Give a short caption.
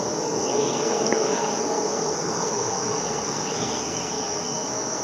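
Steady high-pitched chorus of insects singing in the woods.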